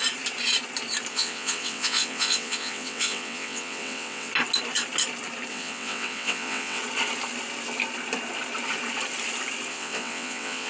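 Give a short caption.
Chicken korma sizzling in a non-stick frying pan on a gas stove, a steady hiss.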